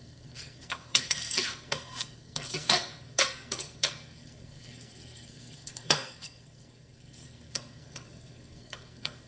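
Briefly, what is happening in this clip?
Metal spoon stirring garlic sautéing in melted butter in a stainless steel pot, clinking and scraping against the pot in irregular spells, over a steady sizzle.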